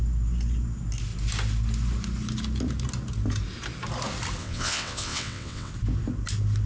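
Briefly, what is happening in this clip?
Small metallic clicks and rattles of a throttle cable end and the carburetor bell-crank linkage being worked into place by hand, over dull low rumbling from handling.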